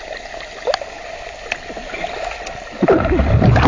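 Swimming-pool water sloshing and gurgling steadily, with a loud, deep splash close by about three seconds in.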